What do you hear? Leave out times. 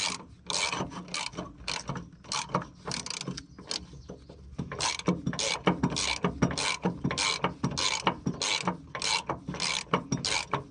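Hand ratchet with a socket loosening a 7/16 nut.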